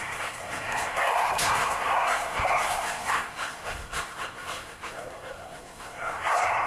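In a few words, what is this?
dog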